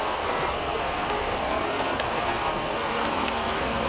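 River water flowing and rushing, a steady even noise.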